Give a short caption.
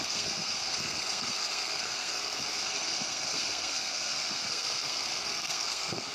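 Steady hiss and hum of a tram standing at the platform with its equipment running.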